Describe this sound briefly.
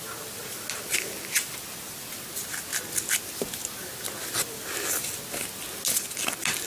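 Scattered sharp clicks and taps of hand work on a wooden tabletop.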